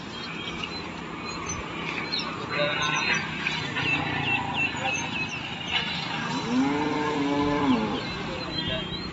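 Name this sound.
cow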